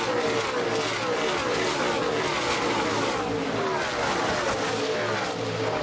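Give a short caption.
A field of NASCAR V8 stock cars racing past at full speed.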